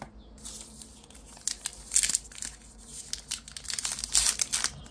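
Baseball card pack wrapper crinkling and crackling as it is torn open by hand, in uneven bursts that grow busier about two seconds in and again near the end.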